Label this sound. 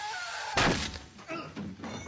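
frying pan, toast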